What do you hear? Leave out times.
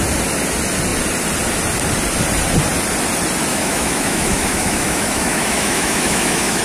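Steady rushing of a waterfall and its river, an even wash of water noise without pauses.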